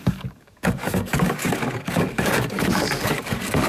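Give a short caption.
Leather boot being handled and turned over.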